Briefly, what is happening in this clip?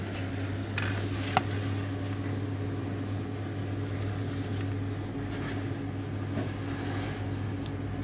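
Steady low electrical hum with a few sharp clicks scattered through it, typical of a plastic clothing tag gun being handled and fired.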